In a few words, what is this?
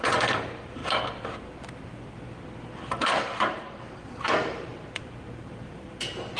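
printing press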